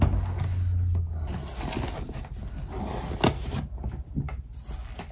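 Thin plastic packaging rustling and crinkling as a wrapped item is handled and lifted out of its box, with a sharper crackle about three and a half seconds in.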